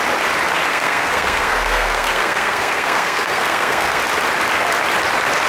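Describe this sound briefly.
Audience applauding in a steady, even round of clapping.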